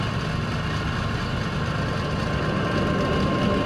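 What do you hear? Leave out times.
John Deere 9500 combine harvester running as it cuts barley, a dense steady mechanical rumble that grows steadily louder.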